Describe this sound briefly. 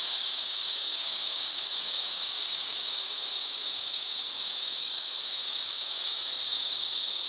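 Cicadas in a loud, steady chorus: a continuous high, hissing drone.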